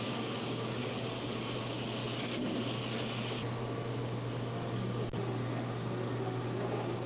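Steady machine noise of the room: a constant low hum under an even rushing hiss, as from air conditioning or refrigeration running. A brief, brighter hiss rises about two and a half seconds in and stops about a second later.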